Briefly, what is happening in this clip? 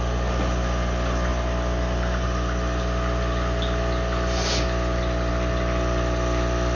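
ECM Mechanika V Slim heat-exchanger espresso machine flushing its E61 group head. After a couple of clicks as the cup is set down and the lever is lifted.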